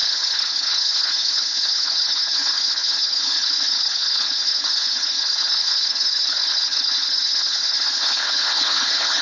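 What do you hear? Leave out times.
Compact router spindle on a small CNC gantry mill running at high speed while milling a metal plate clamped in a vise.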